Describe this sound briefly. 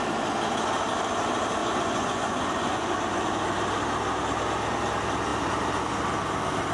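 Diesel train engine running steadily close by, a deep steady hum.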